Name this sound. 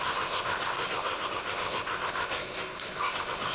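dog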